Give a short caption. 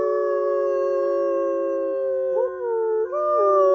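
People imitating eastern wolf howls together: several long, held human howls at slightly different pitches, each sliding slowly downward.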